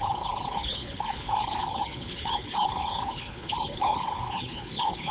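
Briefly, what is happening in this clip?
Birds calling in dry bush.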